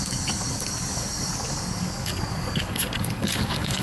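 Folding hex key turning a screw into the machined aluminium parts of a slingshot: small metallic clicks and ticks, coming in a quick run in the second half.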